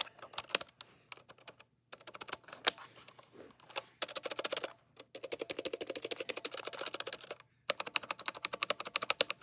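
Keys of a Womier WK61 mechanical keyboard being pressed and typed on, each keystroke a sharp click. The presses come in scattered bursts at first, then in two long runs of very rapid keystrokes through the middle and near the end, with short silent pauses between.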